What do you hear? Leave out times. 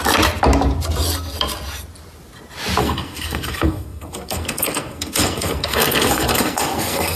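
A scroll saw being handled between cuts: irregular clicks and knocks from the blade clamp and upper arm, with the stacked birch plywood scraping and bumping on the saw table as the blade is threaded through the next pilot hole.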